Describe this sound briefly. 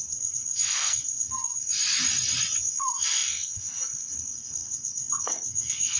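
Chickens clucking softly in short, scattered calls over the steady high trill of crickets, with a few brief rustles.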